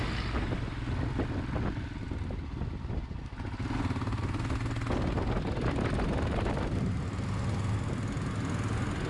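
Motorcycle engine running steadily as the bike rides along, heard from on the bike. A large tipper truck passes close by right at the start.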